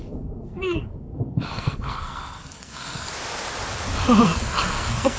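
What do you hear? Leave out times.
A man's wordless cries and gasping breaths.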